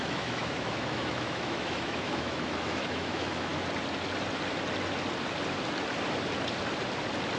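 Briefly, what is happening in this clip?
A fast-flowing stream, swollen with high water, running steadily.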